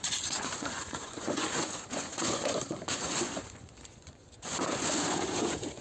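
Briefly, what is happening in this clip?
Black plastic rubbish bag crinkling and rustling as a plastic food tub is stuffed into it by a gloved hand, in irregular handling bursts with a few sharp clicks of plastic.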